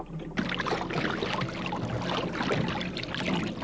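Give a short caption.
Water rushing and splashing along the hull of a small wooden sailing yawl under way.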